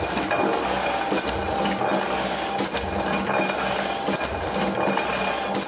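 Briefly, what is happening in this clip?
Heidelberg Windmill platen letterpress running: a steady, rhythmic mechanical clatter of rapid clicks and knocks over a steady hum.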